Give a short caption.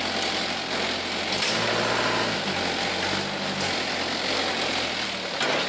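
Toyota forklift engine running, its speed stepping up and down as the bale clamp and mast hydraulics are worked to lower a paper bale.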